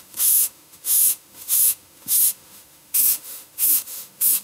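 Felt-tip marker drawing straight lines on paper: seven short, even strokes, roughly one and a half a second, as the lines of a table grid are ruled in.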